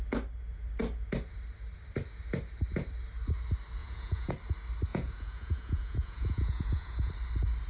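Wolverine Inferno Gen 2 HPA engine in an airsoft rifle: about nine sharp clicks as the gun is worked, and from about a second and a half in a steady high-pitched hiss of compressed air leaking, a leak the owner puts down to damaged or dried O-rings. A low rumble runs underneath.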